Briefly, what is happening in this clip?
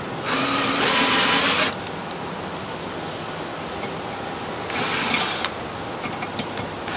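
Power drill driving 2-inch drywall screws straight into a bubble-glass concrete block, the screws threading into the block.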